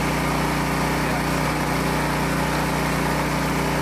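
Briggs & Stratton 208cc single-cylinder engine of a two-stage snowblower running at a steady speed.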